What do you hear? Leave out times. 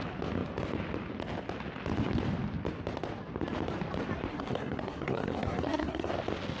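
Many fireworks going off at once: a dense, continuous crackle of overlapping bangs and pops with no let-up.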